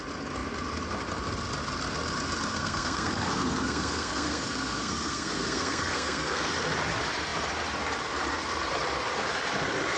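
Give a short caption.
Märklin gauge 0 'Storchenbein' tinplate locomotive and wagons running on metal track.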